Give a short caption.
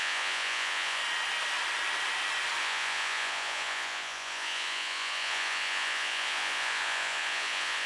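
Car driving on a highway, heard from inside the cabin: a steady hiss of road and wind noise with a whining engine note that rises and falls smoothly as the revs change.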